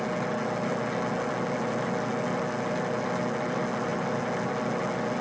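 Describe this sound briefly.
Metal lathe running steadily on its motor and belt drive, a constant hum and whir while thread-cutting passes are taken.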